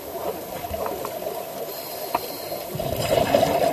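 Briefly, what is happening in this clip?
Scuba diver breathing through a regulator underwater.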